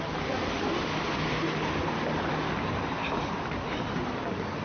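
Wind buffeting the microphone, a loud steady rumble, with footsteps going down wooden stairs.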